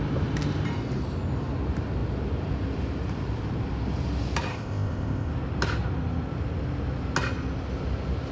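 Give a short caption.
Diesel excavator engine running steadily while railroad track is lifted out.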